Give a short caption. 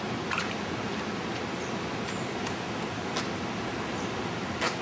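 Steady rush of distant falling water, with a few faint clicks.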